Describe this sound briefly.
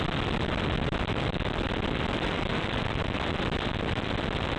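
Loud, steady rushing flight noise from a Sky Surfer RC motor glider, picked up by a camera mounted on the model as it flies.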